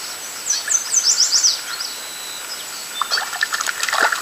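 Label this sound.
bird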